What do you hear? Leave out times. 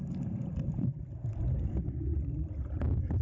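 Muffled rumble and sloshing of churning seawater, heard through an action camera's waterproof housing dipped below the surface beside a fishing net being hauled, with scattered knocks and splashes.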